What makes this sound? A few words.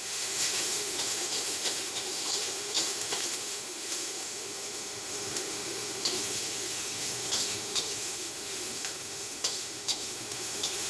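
frying food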